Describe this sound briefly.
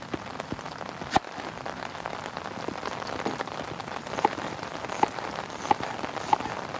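Steady rain falling.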